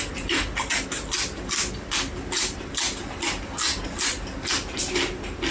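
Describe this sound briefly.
A person chewing a mouthful of raw greens.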